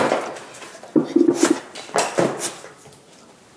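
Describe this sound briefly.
Metal chopsticks clinking and scraping against a cast-iron grill pan and small dishes.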